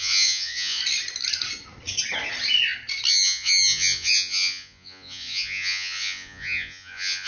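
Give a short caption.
Small pet parrots squawking and chirping.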